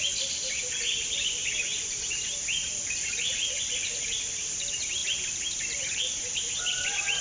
Unnamed Road, Gambia - Mara Kissa dawn
Dawn in Mara Kissa near river, during mango season.
20 June 2004, ~06:00